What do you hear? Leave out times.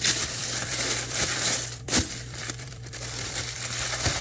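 A sheet of paper wrapping crackling and rustling as it is unfolded by hand.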